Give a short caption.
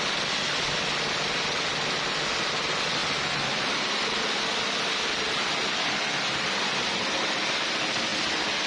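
Suzuki Raider R150 motorcycle engine running through a loud aftermarket exhaust, heard as a steady, even roar-like rush with no change in revs.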